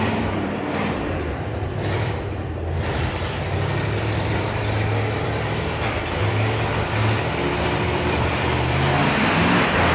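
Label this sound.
car engine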